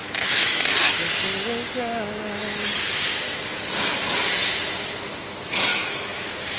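Handling noise from packing aluminium scaffolding frames in bubble wrap: irregular bursts of plastic rustling and metal scraping as the frames are pushed into place. A voice is heard briefly about two seconds in.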